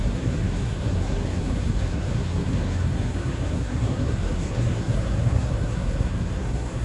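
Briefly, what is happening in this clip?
Diesel engine of a Scania P380 truck idling steadily, a low, even sound with no change in speed.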